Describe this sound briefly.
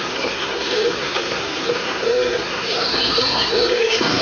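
Garden songbirds calling at a seed feeder.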